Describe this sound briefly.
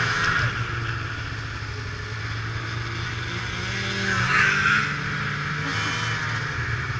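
Ski-Doo MX Z two-stroke snowmobile engine running under way, its pitch rising and falling as the throttle is worked.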